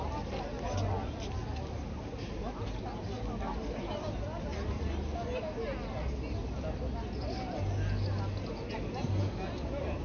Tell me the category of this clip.
Soundscapes > Urban